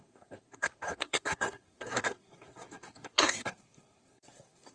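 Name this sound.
metal handling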